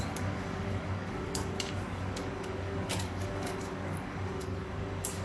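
Metal tongs clicking against a wire oven rack as roasted chicken pieces are lifted and turned over: scattered light clicks and taps over a steady low hum.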